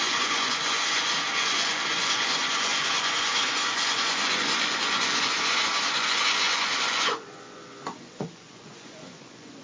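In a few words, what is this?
antenna rotator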